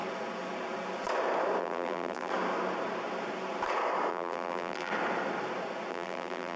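Tennis racket striking a ball three times, with a fainter knock between the first two; each hit echoes and fades over about a second in an indoor tennis hall.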